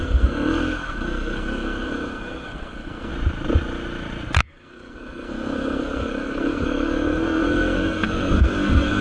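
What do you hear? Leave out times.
Beta 350 enduro motorcycle's four-stroke single-cylinder engine being ridden over a rough trail.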